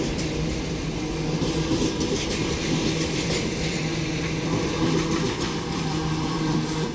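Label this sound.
diesel train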